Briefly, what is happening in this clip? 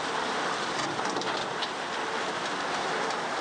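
Bucket chain gold dredge running: a steady rush of water and gravel pouring through its washing plant and sluice.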